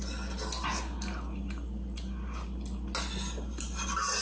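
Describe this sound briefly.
Metal ladle clinking and scraping against a stainless steel pot of broth in scattered light strokes.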